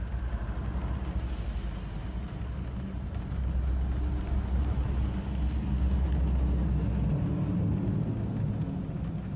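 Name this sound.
bus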